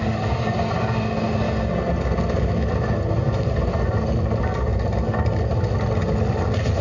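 A loud, steady low drone with no pauses or distinct strikes, from the projection show's sound system.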